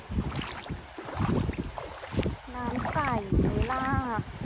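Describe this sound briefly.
Wind rumbling on the microphone in gusts over the rush of a shallow flowing river.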